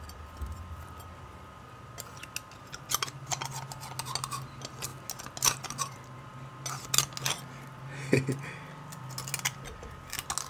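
A metal table knife scraping and clicking against the inside of a cooked beef marrow bone as the marrow is dug out. The clicks come scattered at first and grow more frequent toward the end.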